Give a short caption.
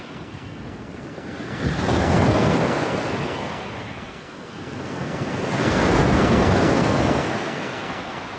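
Ocean waves breaking one after another. Each wash of surf swells and fades, about eight surges in all.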